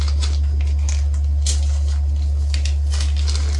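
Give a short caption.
Thin plastic disposable gloves crinkling and rustling in irregular bouts as gloved hands thread marinated chicken pieces onto wooden skewers, over a steady low hum.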